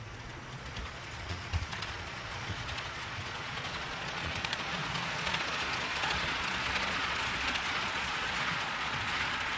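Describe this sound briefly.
HO scale model train rolling along sectional track on a hardwood floor: a steady rolling hiss flecked with fine clicking from the wheels.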